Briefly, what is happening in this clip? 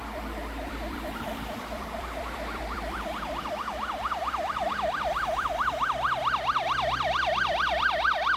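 Ambulance sirens. First a slow rising and falling wail.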